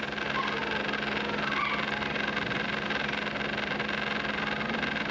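PolyScience sous vide immersion circulator running in a water bath with a steady hum as its pump circulates the water; the unit is heating again after repair.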